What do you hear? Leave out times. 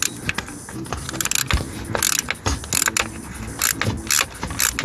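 Ratchet wrench clicking in quick bursts as it turns the retaining bolt of a Ford Fiesta's crankshaft position sensor.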